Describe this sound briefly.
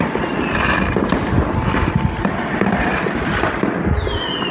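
Fireworks going off across the neighbourhood: many sharp bangs at irregular intervals, some near and some further off.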